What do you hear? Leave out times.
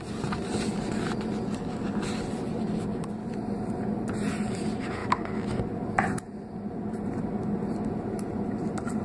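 A steady low hum runs throughout.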